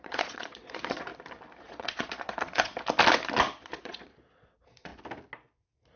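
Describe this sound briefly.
Clear plastic packaging crinkling and crackling as an action figure is pulled out of its plastic tray and wrap.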